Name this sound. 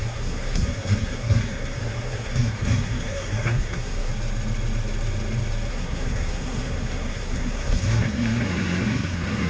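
car engine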